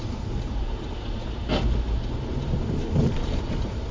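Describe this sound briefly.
Steady road and rain noise from inside a car on a wet highway, a low rumble with a couple of faint knocks.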